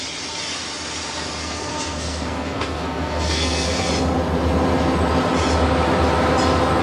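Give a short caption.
N scale model train passing: a lash-up of several diesel locomotives hauling double-stack container cars.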